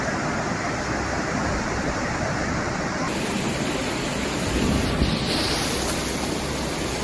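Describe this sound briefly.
Floodwater rushing past, a steady, loud noise of fast-moving water.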